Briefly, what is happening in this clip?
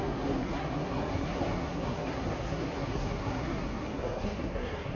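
Moskva-2020 metro train heard from inside the car, running through the tunnel with a steady rumble of wheels on rail and a thin high whine.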